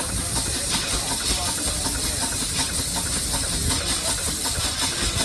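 Steam traction engine hissing steadily as steam escapes, with a low rumble underneath.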